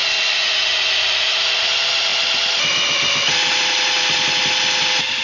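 Cordless drill spinning a paddle mixer in a can of paint primer. Its motor runs with a steady whine that shifts pitch a few times as the speed changes.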